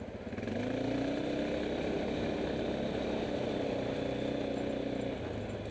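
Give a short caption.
Kymco MXU 500 quad's single-cylinder four-stroke engine under way at low revs.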